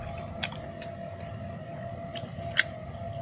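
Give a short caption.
Eating sounds as rice is mixed by hand on a steel plate and chewed: soft chewing with about five sharp clicks.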